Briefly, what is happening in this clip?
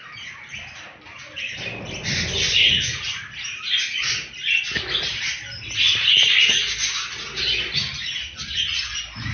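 Budgerigars chattering and chirping continuously, a dense warbling twitter.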